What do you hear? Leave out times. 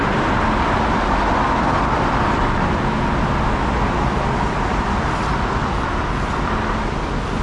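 Downtown street traffic: engines and tyre noise of passing cars, steady throughout.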